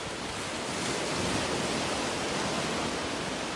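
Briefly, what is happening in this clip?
Small waves breaking and washing up on a sandy beach.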